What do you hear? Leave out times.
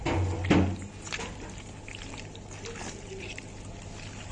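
Raw fish intestines and fat being mixed with spices by hand in a stainless steel bowl: wet squishing with small irregular clicks of fingers and pieces against the metal.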